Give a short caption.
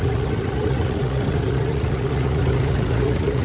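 John Deere tractor's diesel engine running steadily as the tractor is driven across a ploughed field, heard from the driver's seat.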